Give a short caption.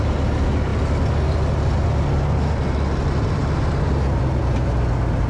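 Massey Ferguson 86 combine harvester running steadily while cutting grain, heard from the driver's seat: a constant engine drone under the dense clatter and rush of the header and threshing works.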